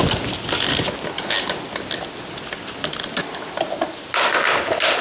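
Socket ratchet clicking in short irregular runs as the oil drain bolt is backed out of an outboard motor, with a couple of louder metallic rattles about four seconds in.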